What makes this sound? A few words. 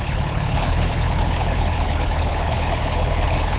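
truck engine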